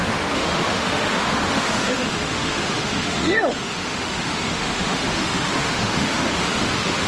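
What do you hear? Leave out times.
Rushing stream water pouring over rocks in a steady, continuous rush.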